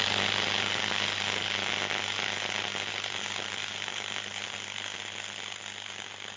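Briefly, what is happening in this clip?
Flux-core MIG welding arc from a Parkside PFDS 120 A2 gasless welder, crackling steadily with a low hum underneath while a bead is laid.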